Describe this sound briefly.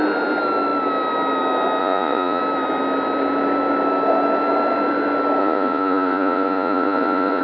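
Dynam 3720-650kV brushless electric motor and propeller whining, heard from an onboard camera with air rushing past.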